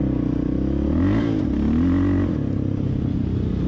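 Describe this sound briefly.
Yamaha Raptor 660 ATV's single-cylinder four-stroke engine running along a dirt trail, its pitch stepping up and down with throttle and gear changes.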